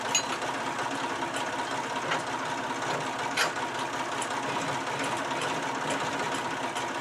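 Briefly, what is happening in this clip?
Forklift engine idling steadily, with a few sharp metal clinks from tools on the engine block.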